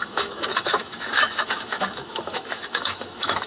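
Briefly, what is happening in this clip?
Scattered light clicks and taps of a sheet-metal dial-lamp bracket being handled and pushed into place inside a stereo receiver's chassis.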